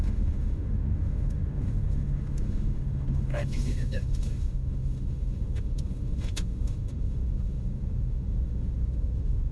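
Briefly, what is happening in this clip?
Steady low rumble of a car driving on a concrete road, heard from inside the cabin.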